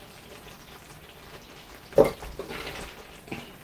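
Metal ladle scooping tikka sauce from a ceramic dish and spooning it onto rice, with one sharp clink about two seconds in and a few softer knocks after.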